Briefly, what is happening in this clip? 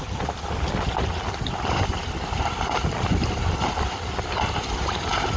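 Speedboat running fast across choppy water: a steady engine rumble mixed with wind buffeting the microphone and short irregular knocks.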